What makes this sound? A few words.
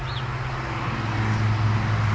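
engine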